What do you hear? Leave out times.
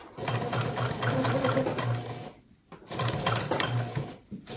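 Janome HD9 straight-stitch sewing machine stitching in four short runs with pauses between, a steady motor hum under the rapid needle ticks.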